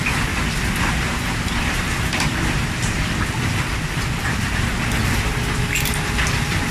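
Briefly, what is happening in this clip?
A few sharp clicks and scrapes of a metal spoon prying open blood cockle shells, over a steady rushing background noise.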